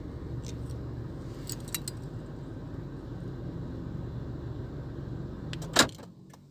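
Car engine idling, heard from inside the cabin, running on a DIY engine-start relay kit with no key in the ignition, with a few light clicks. About five and a half seconds in there is a loud click and the engine sound stops.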